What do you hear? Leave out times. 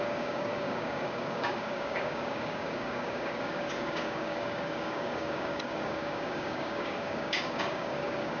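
Scattered light clicks and taps of a metal shower-door pull handle being fitted onto the glass door and its screws worked in.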